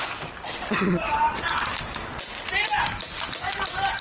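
Gunshots and shouting: a sharp burst of gunfire just after the start, a loud yell about half a second in, then a quick string of sharp cracks with yells among them.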